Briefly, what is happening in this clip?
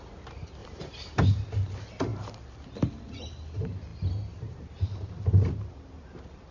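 Plastic wheelie bin being used as a snake holding bin: scattered knocks and thumps as the snake is lowered in.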